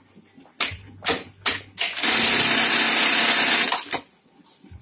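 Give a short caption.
Juki LK-1900 industrial bartacking machine sewing two bartacks.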